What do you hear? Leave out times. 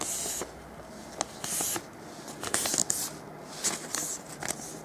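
Glossy origami paper (papel charol) being handled and folded by hand: many short crisp crackles and creasing clicks, with a few longer rustles as the sheet is turned and pressed.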